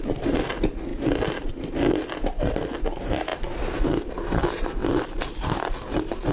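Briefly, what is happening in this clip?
A person biting into and chewing chunks of hard frozen ice, close to a clip-on microphone: continuous rapid crunching and cracking with no pauses.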